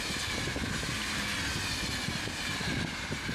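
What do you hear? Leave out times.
RegioJet passenger train hauled by an electric locomotive passing at speed.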